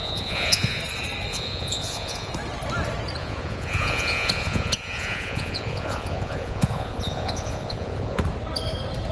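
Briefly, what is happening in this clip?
Basketball bouncing on a hardwood court with repeated knocks, over voices of players and spectators echoing in a large gym.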